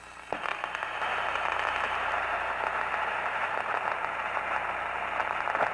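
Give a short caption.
Crackling static.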